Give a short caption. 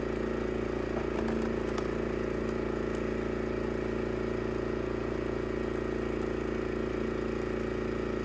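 Engine of a homemade hydraulic log splitter running steadily at a constant speed.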